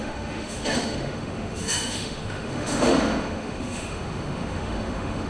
Villavicencio, Meta, Colombia - Hora de Almuerzo en casa de Doña Ángela
La hora de almuerzo en casa de Doña Ángela.